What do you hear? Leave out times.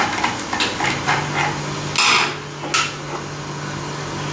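Small clicks and taps of gloved hands working on the motor's electrical box of an electric wire rope hoist, metal and plastic parts knocking.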